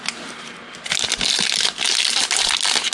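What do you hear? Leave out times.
Wrappers of Donruss football trading card packs crinkling and tearing as the packs are ripped open by hand. The rustling comes in three spells.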